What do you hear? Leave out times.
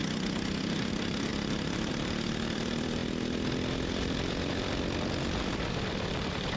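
Racing kart engine at full race pace.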